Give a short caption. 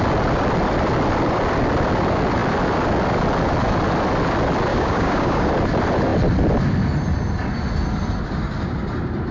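Coal pouring out through the open bottom doors of a 100-ton hopper car into the unloading pit.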